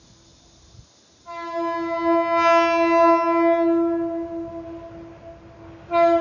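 Steam locomotive whistle, heard as one long blast that fades away, then a second short blast near the end.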